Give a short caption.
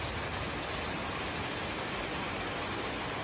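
Steady rain falling as an even hiss.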